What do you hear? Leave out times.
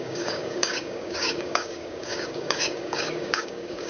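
Metal spoon stirring dry flour and cornstarch in a plastic bowl: short, irregular scraping strokes with light clinks of the spoon against the bowl.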